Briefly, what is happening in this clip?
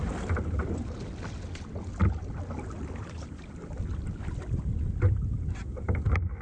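Water splashing and sloshing against a kayak's hull.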